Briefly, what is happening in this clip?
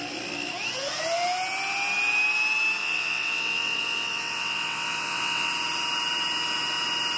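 Corded DeWalt drill spinning the crankshaft and finned flywheel of a lawnmower engine that has no piston, the case serving only as a bearing housing.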